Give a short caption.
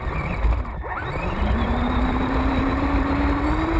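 Radio-controlled off-road truck's motor and drivetrain, heard from on board.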